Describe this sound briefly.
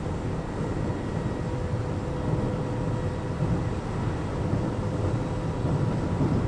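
Keio 7000 series electric train running, heard from inside the car: a steady rumble of wheels on rail with scattered clicks and a thin steady whine from the electrical equipment.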